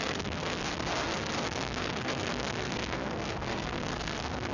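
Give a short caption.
Loud, steady wind buffeting the microphone of a moving car, with the car's engine and tyre rumble underneath.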